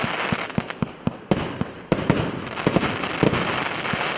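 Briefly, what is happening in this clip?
A 150-shot consumer firework cake with 0.8, 1 and 1.2 inch tubes firing in rapid succession.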